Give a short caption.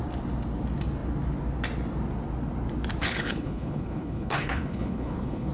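Hard plastic parts of a GoPro suction cup mount being twisted apart and handled: a few separate clicks and scrapes.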